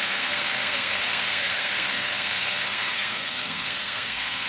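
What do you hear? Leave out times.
Raw chicken gizzards dropped into hot oil in a wok, sizzling loudly.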